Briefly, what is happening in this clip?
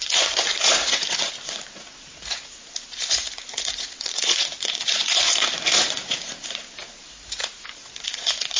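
Foil trading-card pack wrappers being torn open and crinkled by hand, with the cards handled between packs: repeated bouts of crackling, crinkling and tearing with short pauses between.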